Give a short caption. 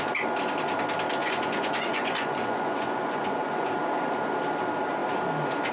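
Feet landing on a rubber gym floor during jumping jacks and squat jumps.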